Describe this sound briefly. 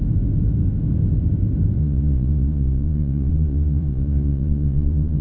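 Steady, loud cabin drone of a Boeing 737-700 in its climb after takeoff: engine and airflow rumble from a seat over the wing. A faint, thin, steady high tone runs above it.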